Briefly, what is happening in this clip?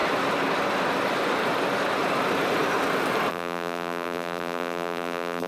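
Steady, even vehicle noise with no distinct events: the hum of standing trams mixed with street traffic.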